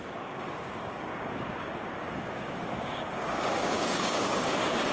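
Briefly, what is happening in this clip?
Surf washing onto the beach, with wind buffeting the microphone.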